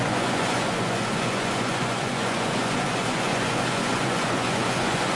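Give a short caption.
Steady rushing of water.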